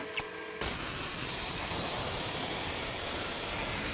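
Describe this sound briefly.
Miller MIG welder's arc crackling and hissing on the steel plate of a small backhoe bucket. There are four long steady runs, and between them stretches of short stop-start bursts and gaps, in sped-up footage.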